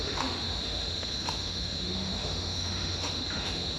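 Crickets chirring in a continuous high-pitched drone at night, over a steady low hum, with a few faint clicks.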